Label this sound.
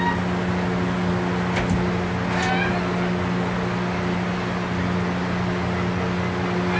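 turkey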